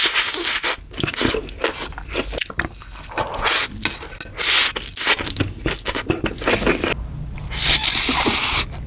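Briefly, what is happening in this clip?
Close-miked eating of fried instant noodles (Indomie mi goreng): noodles slurped up from chopsticks in several long slurps, with wet chewing and crisp crunchy bites in between.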